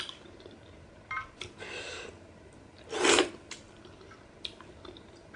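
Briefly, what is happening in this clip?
Close-miked chewing and wet mouth sounds of a person eating pork in pepper soup with her fingers: irregular smacks and squelches.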